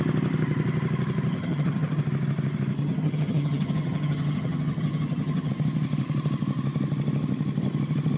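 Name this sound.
motorcycle exhaust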